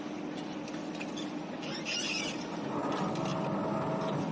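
Semi-automatic can seamer running for about a second and a half near the end, with a steady whine, as it seams an easy-open lid onto a bowl-shaped can. A short metallic clatter comes about two seconds in, over a steady machine hum.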